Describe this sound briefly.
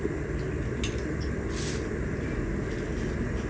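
Steady low background rumble.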